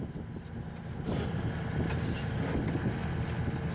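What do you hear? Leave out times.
Komatsu D155A crawler bulldozer's diesel engine running steadily under load, with repeated clanks and rattles from its tracks as it pushes sand along a ridge.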